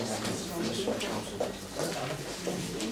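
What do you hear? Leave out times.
Indistinct chatter from many people in a meeting room, with scattered knocks and clatter as chairs are moved about.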